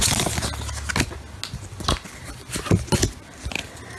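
Hands handling a torn-open Pokémon trading card booster pack and its cards: a short rustle of the foil wrapper, then a few light clicks and taps, the sharpest about two seconds in.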